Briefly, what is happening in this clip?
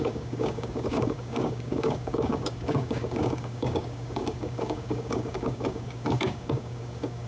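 A metal hand tool scraping and clicking against wires inside a plastic electrical box in quick, irregular little taps, over a steady low hum.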